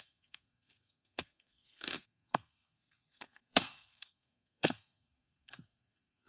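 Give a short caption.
Axe chopping into a freshly cut log.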